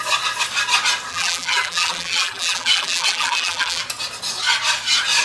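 A whisk stirring a thin pan sauce in a skillet: a steady scraping at about three strokes a second.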